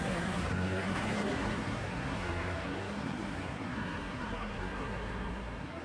Traffic Noise, Sony ECM-MS907, Sony Hi-MD MZ-RH1 (SoundMap20120329- 26)